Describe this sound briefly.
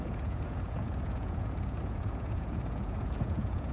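Stone crusher machine running, a steady low rumble of rock being ground.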